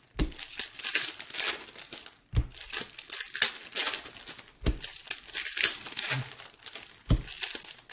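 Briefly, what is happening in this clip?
Foil trading-card packs crinkling and tearing as hands open and handle them.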